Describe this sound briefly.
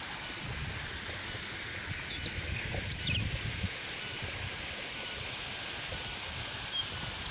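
Tropical forest ambience.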